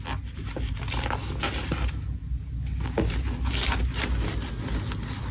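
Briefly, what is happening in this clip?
Close-up handling of a fabric utility pouch and the items being tucked into its back: scattered small taps, scrapes and rustles, over a low steady rumble.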